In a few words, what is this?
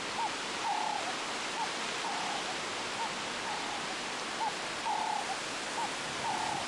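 bird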